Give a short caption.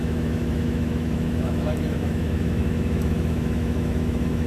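A boat's engine running with a steady hum, with water rushing past the hull as the boat crosses choppy river waves.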